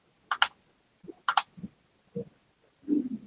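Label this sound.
computer mouse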